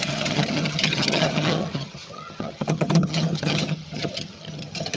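Orange plastic lamp casing being handled and prised open by hand: rubbing and scraping of plastic for the first couple of seconds, then a run of sharp clicks and knocks as the halves come apart.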